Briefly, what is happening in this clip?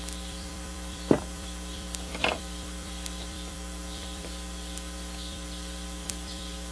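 Steady electrical mains hum, with a few light knocks and taps from handling.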